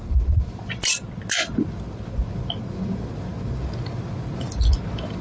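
A quiet room with a few faint, short clicks and taps close to the microphone: two sharper clicks about a second and one and a half seconds in, and a small cluster near the end.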